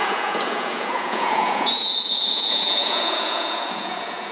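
Spectators shouting, then a referee's whistle blown in one long steady blast about two seconds in, lasting roughly two and a half seconds and fading out.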